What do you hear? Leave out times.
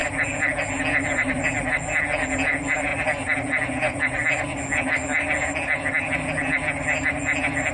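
Frogs calling.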